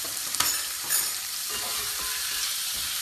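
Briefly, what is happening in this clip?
Chopped onion and diced meat sizzling as they fry in a pot, the sizzle growing steadily louder.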